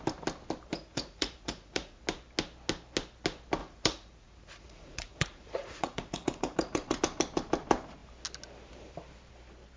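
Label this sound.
hair stacker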